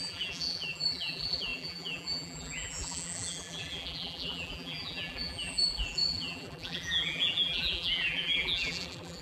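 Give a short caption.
Several forest songbirds singing and calling over a faint hiss: quick runs of short chirps and a thin high whistle repeated again and again.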